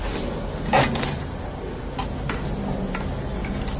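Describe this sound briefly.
Light clicks and taps from plastic tubing and fittings being handled against the water filter's metal top plate.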